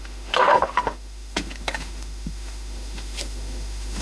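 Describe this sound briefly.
Bamboo tubes being split by striking a blade with a wooden baton: a long run of sharp cracks and knocks, irregularly spaced. Some come in quick clusters.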